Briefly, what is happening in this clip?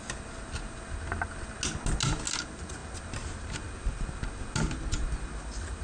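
Plastic backlight lamp connectors being unplugged from an LCD monitor's power inverter board.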